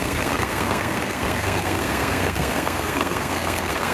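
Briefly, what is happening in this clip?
Heavy rain pouring down, a steady dense hiss.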